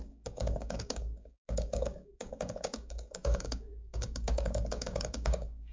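Typing on a computer keyboard: quick runs of keystrokes broken by a few brief pauses.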